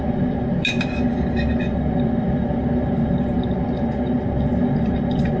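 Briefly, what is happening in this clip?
Steady low hum with a few light clinks of a metal spoon against a ceramic bowl as a cat eats from the spoon.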